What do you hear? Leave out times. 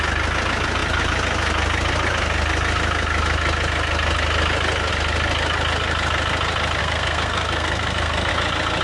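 Land Rover Discovery 1's engine running at low speed as it drives slowly across a soft, boggy field.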